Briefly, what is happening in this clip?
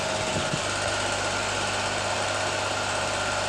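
Steady low hum with hiss.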